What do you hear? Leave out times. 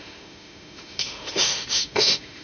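Close-up chewing and biting of a thick nori-wrapped sushi roll (ehomaki), eaten fast: irregular wet mouth clicks and crisp crackles in clusters, with quieter stretches between.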